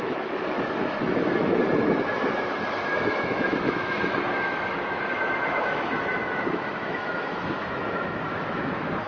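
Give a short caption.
Jet engines of military aircraft flying past low overhead: a steady roar with a high whine that slowly falls in pitch as they pass.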